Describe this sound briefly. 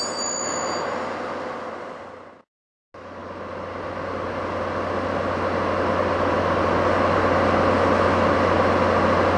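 DD51 diesel-hydraulic locomotive idling at a standstill: a steady engine drone over a low hum.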